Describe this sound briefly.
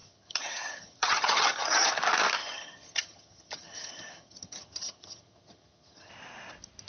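Pencil writing on paper.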